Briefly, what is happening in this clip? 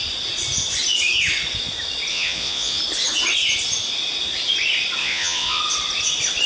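Dawn forest birdsong: many small birds chirping over a steady high insect drone.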